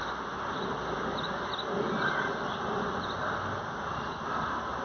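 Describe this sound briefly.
Outdoor ambience.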